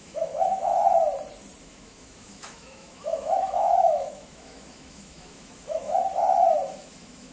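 Caged spotted dove (tekukur) cooing: three coo phrases, each about a second long, repeated roughly every two and a half seconds.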